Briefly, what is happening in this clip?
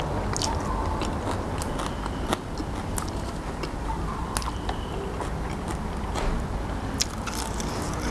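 Close-up crunching and chewing of crisp raw vegetables and fresh herb leaves.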